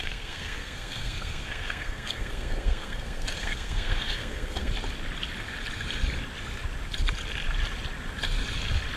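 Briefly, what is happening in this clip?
Kayak paddle strokes in calm river water: the blades dip and splash and water washes along the hull.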